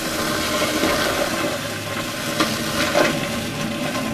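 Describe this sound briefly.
Vacuum cleaner sucking up crunchy debris.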